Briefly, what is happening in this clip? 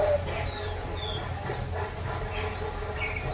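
Birds calling faintly.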